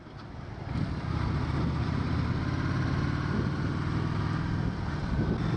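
Honda Shadow 750's V-twin engine running under way, getting louder over the first second and then pulling steadily, with wind rush on the microphone.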